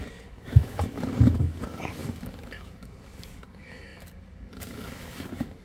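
Two dull thumps, about a second and a second in, then faint clicks and rustling as a hand works under the car's dashboard; no engine is running.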